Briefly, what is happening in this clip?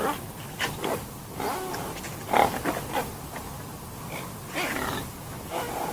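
Domestic pig grunting in short, irregular bursts, with quiet stretches between.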